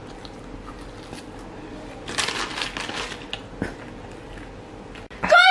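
Soft paper rustling from a fries carton, with a single light click about three and a half seconds in. Near the end comes a loud, high-pitched vocal cry whose pitch rises and then falls.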